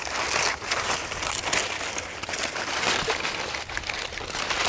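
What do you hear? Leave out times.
Guava tree leaves and branches rustling and crackling as they are handled and cut back during pruning.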